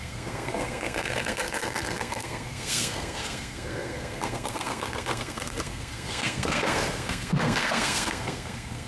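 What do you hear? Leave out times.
Metal dip-pen nib scratching across sketchbook paper in short ink strokes with quiet gaps between them.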